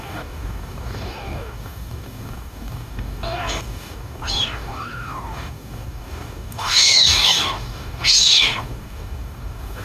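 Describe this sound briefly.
Newborn kittens mewing over and over, each thin, high cry rising and falling in pitch.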